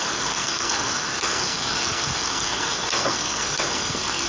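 Vegetables sizzling in a hot wok as they are stir-fried with a wooden spatula: a steady frying hiss with three short clicks of the spatula against the pan.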